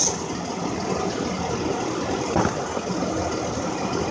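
Drill driving a hand-held fluid transfer pump, whining steadily and then stopping abruptly a moment in, while transmission fluid is pumped into the transmission. A steady mechanical hum carries on, with one sharp click about halfway through.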